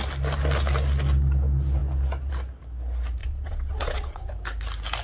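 Clear plastic jewelry packaging being handled, crinkling and rustling with scattered small clicks, over a steady low hum.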